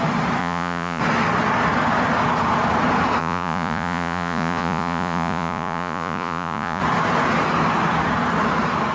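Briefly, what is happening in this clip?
Metro train running.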